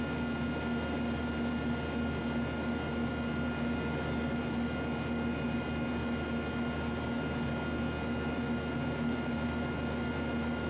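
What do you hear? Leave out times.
Steady electrical hum and buzz of a TIG welding setup on aluminum, with the machine running while the arc is struck and paused.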